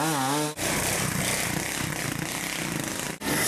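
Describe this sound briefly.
Off-road dirt bike engines revving as riders pick their way through a wooded enduro track, the pitch rising and falling with the throttle.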